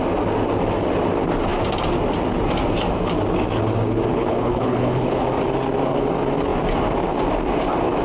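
Historic tram heard from inside its driver's cab as it moves along the track: a steady low traction-motor hum that swells about halfway through, with a few sharp clicks of the wheels passing over rail joints and points.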